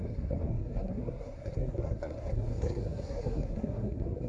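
Strong wind buffeting the microphone on a small boat at sea, a loud, rough rumble with the noise of the boat and water underneath.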